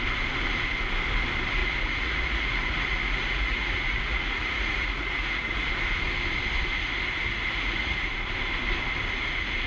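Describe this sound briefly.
Honda Storm 125 motorcycle accelerating and running on, recorded by an onboard camera.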